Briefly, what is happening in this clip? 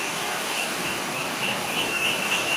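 Shallow, murky river water running over and around boulders, giving a steady even rushing.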